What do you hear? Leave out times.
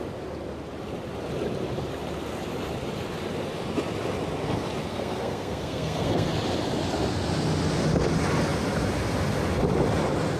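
Powerboat engines running through rough inlet water.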